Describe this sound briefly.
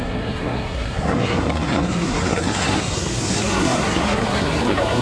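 Air rushing through the open door of a skydiving jump plane over the drone of its engines, buffeting the camera microphone.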